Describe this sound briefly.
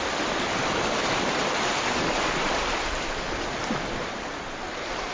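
Ocean surf on a sandy beach.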